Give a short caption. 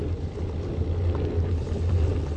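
Steady wind rumble on an action camera's microphone while riding a mountain bike over dirt and gravel trails. Tyre and trail noise run underneath, with scattered short clicks and rattles from the bike.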